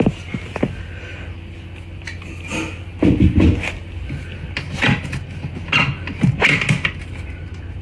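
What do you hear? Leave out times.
Clicks and knocks of a Shimano GRX crankset being worked loose and its spindle pulled out of the bike's bottom bracket: about ten separate sharp clunks.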